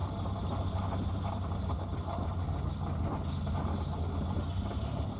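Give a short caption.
The 2005 Pontiac Grand Prix demolition car's engine running steadily, heard from inside the stripped cabin as the car is driven. The car is running with a broken subframe, its engine dropped toward the ground.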